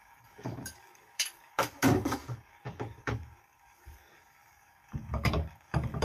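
Scattered clicks and knocks of hand tools being handled as a metal adjustable spanner is picked up and brought to a chrome bath tap. Heavier thuds and rubbing come in the last two seconds as it is fitted.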